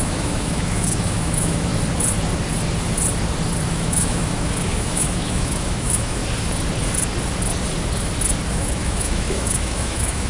Sizun, France - Bords de l'Elorn, nuit d'été
Bords de la rivière Elorn
De nuit, l'été